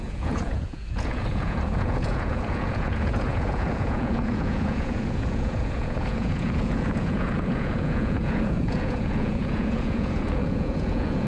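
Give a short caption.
Mountain bike riding fast down a rough dirt and gravel track: wind rushing over the GoPro's microphone with the tyres rumbling and the bike rattling over stones.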